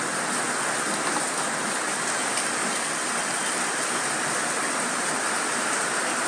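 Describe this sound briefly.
Steady rain falling on a wet street and pavement, an even hiss.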